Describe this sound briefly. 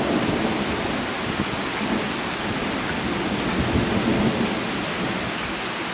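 Steady rain hissing down.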